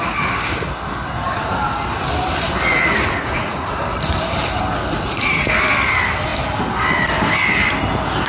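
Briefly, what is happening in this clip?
Outdoor ambience.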